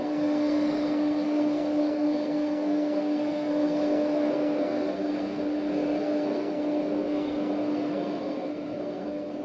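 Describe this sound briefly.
Boeing 767's jet engines at taxi idle as the airliner rolls past.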